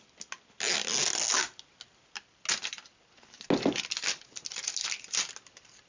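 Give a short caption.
Plastic seal strip being torn off the lid of a tub of Stokers dip, with crinkling of the plastic. A string of short rustling tears.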